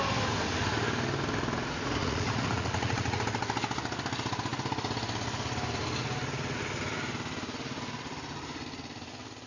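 A motor running steadily with a fast pulsing beat, fading out over the last few seconds.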